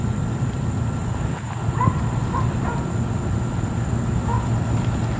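Hooves of a small flock of sheep pattering on a paved road as they are driven along, with a few short high chirps and a steady high-pitched hum behind.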